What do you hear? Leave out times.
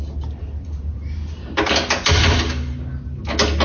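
An aluminium wok is set down on the gas stove's metal pan support with a scrape and clank.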